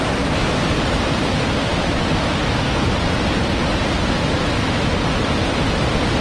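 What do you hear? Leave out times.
Ézaro waterfall, where the Xallas river drops about 40 m down granite cliffs into a pool: a steady rush of falling water.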